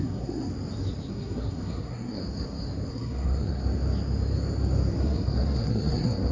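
Insects chirring: a high trill pulsing on and off about every second and a quarter over a steady high buzz, with a low rumble underneath.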